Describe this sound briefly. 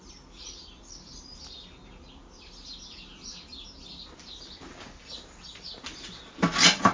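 Small birds chirping in the background, with light clicks and rustles as a sticker is pressed onto the generator's plastic panel.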